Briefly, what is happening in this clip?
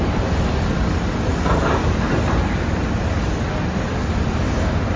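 Steady mechanical rumble and hiss of a moored ferry and heavy vehicles on the quay, with a faint wavering high whine and two louder swells.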